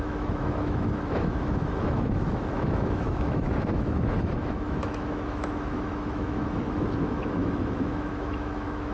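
Wind rushing and buffeting the microphone, gustier in the first half, over a steady low hum.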